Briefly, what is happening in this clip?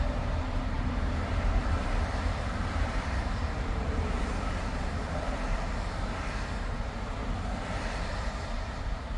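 Steady highway road noise of a car driving on an interstate: a low rumble of tyres and engine with a hiss that swells now and then.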